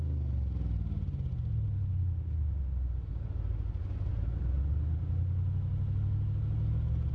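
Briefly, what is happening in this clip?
Mercedes-Benz SL500 (R230) V8 through an aftermarket HE'ART exhaust, idling.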